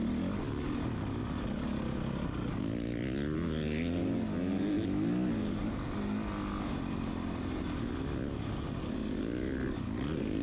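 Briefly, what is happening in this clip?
Off-road motorcycle engines revving up and down as they accelerate and shift, several engines overlapping without a break.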